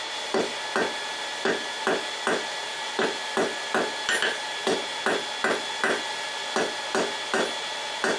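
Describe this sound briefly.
Hand hammer blows on red-hot steel at an anvil, first cutting a bar over a hardy (hot-cut), later forging on the anvil face, the anvil ringing after each strike.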